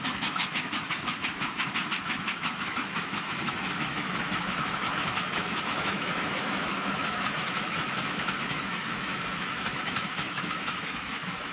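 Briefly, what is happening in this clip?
Steam locomotive working a passenger train past at speed.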